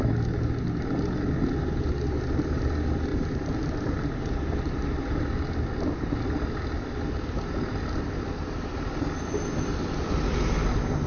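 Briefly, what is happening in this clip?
Steady rush of wind on the microphone and tyre noise from a fixed-gear bicycle riding on a wet road.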